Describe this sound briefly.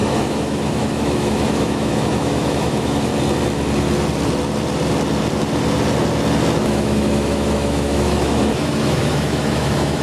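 Ultralight aircraft's piston engine and propeller running steadily in cruise, heard from on board as a loud drone with several held tones.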